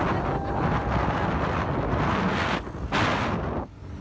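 Heavy wind buffeting on a phone's microphone while riding on a moving motorcycle, easing briefly near the end.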